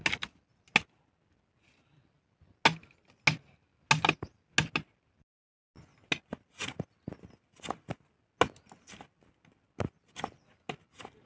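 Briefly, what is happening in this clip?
A series of irregular sharp knocks and clicks, some in quick pairs, with quiet gaps between them.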